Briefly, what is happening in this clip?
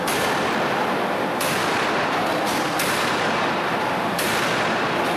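Hydraulic open-die forging hammer striking a red-hot steel billet stood upright on the anvil.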